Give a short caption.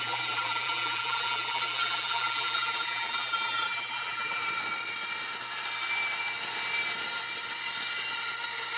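Bandsaw converted from wood to metal cutting, running and sawing through steel.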